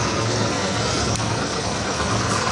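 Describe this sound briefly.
Engine of a portable drum concrete mixer running steadily, with a low, pulsing throb.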